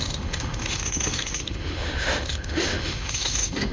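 Light metallic jingling and clinking: many small quick clicks with brief high ringing notes, over a steady low rumble.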